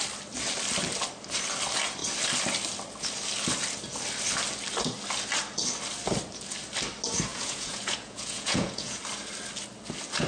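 Gloved hands kneading a wet raw ground-meat meatloaf mixture in a stainless steel bowl: irregular squishing and squelching, with occasional sharper smacks.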